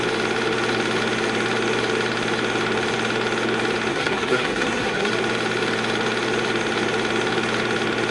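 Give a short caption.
Movie projector running steadily: the very loud, continuous mechanical noise of its motor and film mechanism, the only sound on a silent home movie.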